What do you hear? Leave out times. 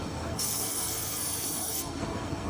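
Automatic fiber laser welding of a stainless-steel pillow plate.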